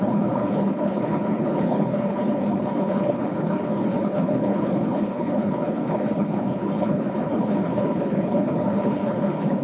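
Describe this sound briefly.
Steady cabin noise of a Boeing 777-200 in cruise, heard from inside near the wing: an even rush of airflow and engine hum with a few held tones.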